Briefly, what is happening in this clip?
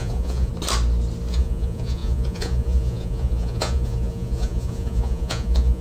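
Scattered sharp clicks and light rustling of a fitness band.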